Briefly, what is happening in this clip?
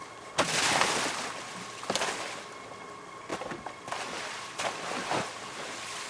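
Freshly harvested milkfish tipped from a basket into a boat's ice-filled hold.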